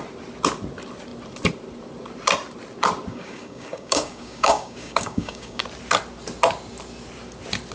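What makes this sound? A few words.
slime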